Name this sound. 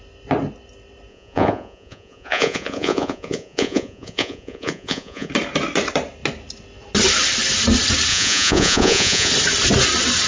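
water tap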